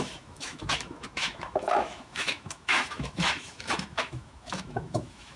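Irregular knocks, bumps and shuffling footsteps as heavy stored items are shifted about, with the loudest knock about two seconds in.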